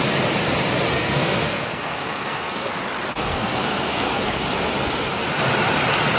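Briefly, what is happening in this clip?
Mountain stream rushing over rocks and small cascades.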